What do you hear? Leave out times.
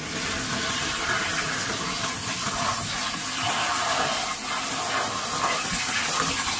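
Tap water running into a sink while a handful of fresh cudweed greens is rinsed.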